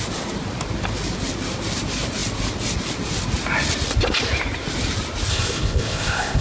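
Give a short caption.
Paint roller with a medium-pile sleeve being worked over a concrete wall, a faint, rhythmic rasping rub with each short stroke.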